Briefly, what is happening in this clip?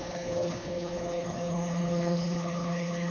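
Hydraulic brass-chip briquetting press running: a steady hum-whine from its hydraulic power unit.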